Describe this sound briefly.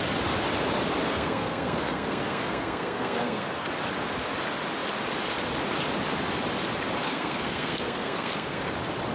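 Small ocean waves breaking and washing up a flat sandy beach: a steady rushing surf that swells and eases as the waves come in.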